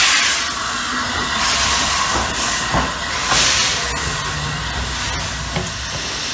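Steam locomotive Flying Scotsman, an LNER A3 three-cylinder Pacific, moving slowly past with its cylinder drain cocks open: loud steam hissing that surges in repeated gusts over a low rumble of the engine, with a few sharp clanks. The sound cuts off suddenly near the end.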